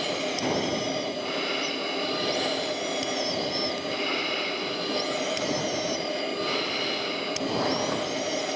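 Steady jet aircraft noise in flight: engine running and air rushing past, heard aboard the aircraft carrying the camera, with a few faint steady high tones over it.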